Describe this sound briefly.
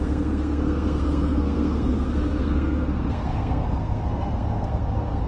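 Steady low droning rumble with a constant hum, the engine noise of a large tanker ship passing on the river.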